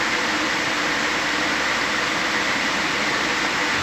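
Steady hiss with a faint low hum, the background noise of an open control-room audio line, with no distinct events.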